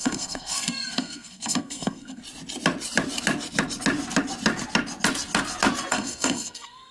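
Long steel spoon knocking and scraping against a large aluminium cooking pot while cooked rice is turned over, a fast run of knocks about three or four a second, with one loud clank near the end.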